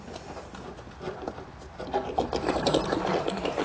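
Socket ratchet clicking in a fast, even run from about halfway through, as the anode rod is being unscrewed from a Suburban RV water heater to drain it.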